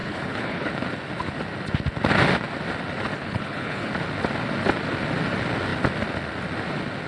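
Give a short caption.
Shortwave radio static hissing and crackling while the dial is tuned across the band.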